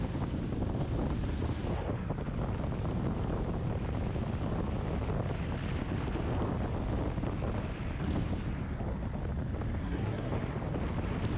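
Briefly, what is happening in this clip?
Steady wind buffeting on the microphone of a moving Mercedes-Benz 190E, over a dense low rumble with scattered crackles from its tyres on loose dirt.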